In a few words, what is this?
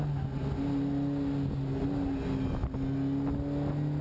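car engine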